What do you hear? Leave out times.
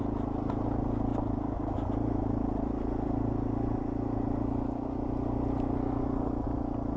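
Yamaha TW200's single-cylinder engine running steadily while the bike is ridden along a dirt trail.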